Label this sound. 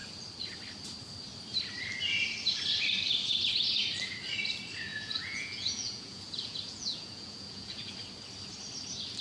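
songbird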